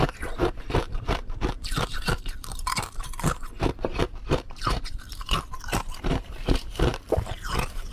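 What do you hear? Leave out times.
Thin, brittle balloon ice being snapped into shards and bitten and chewed: a continuous fast stream of sharp crunches and crackles.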